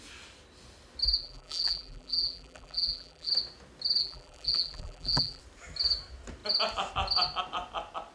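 Recorded cricket chirping played through the theatre's sound system: short, high chirps repeating about every half second. A lower, denser pulsing sound joins about six and a half seconds in.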